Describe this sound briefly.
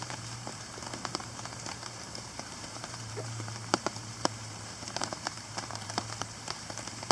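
Heavy rain falling on a tarp, a steady patter with many sharp single drop strikes.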